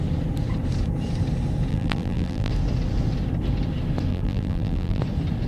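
Steady low engine and road rumble heard from inside a moving vehicle's cabin, with scattered small clicks and rattles.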